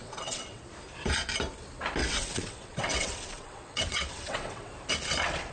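Hand pickaxe digging into packed garden soil and brick rubble: five or six strikes, roughly one a second, each with a metal clink and a scrape of loosened earth.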